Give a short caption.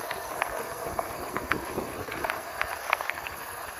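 E-bike rolling along a paved road: a steady rush of wind and tyre noise with irregular rattling clicks from the bike.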